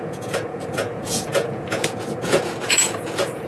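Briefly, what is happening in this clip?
Steel spoon scraping and tapping while garlic-butter paste is spread on a slice of bread on a plastic cutting board: a run of light clicks and scrapes.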